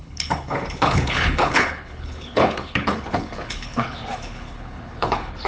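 A house door's knob turning and the door opening and shutting, then footsteps on a concrete garage floor: a string of clicks and knocks, the loudest a little before two and a half seconds in.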